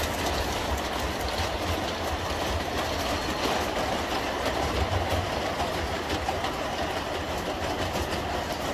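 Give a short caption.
Large-scale model train, a model Krokodil electric locomotive hauling boxcars, running steadily along the track. Its wheels make a fast clicking over the rails, over a low running hum.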